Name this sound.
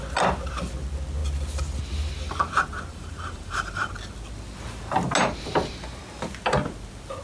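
rasp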